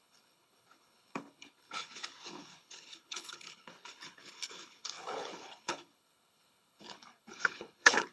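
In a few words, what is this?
cardboard box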